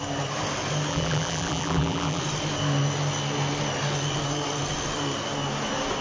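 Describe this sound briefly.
Dyson DC15 upright vacuum cleaner running steadily: a high motor whine over the rush of air, with a lower hum that comes and goes.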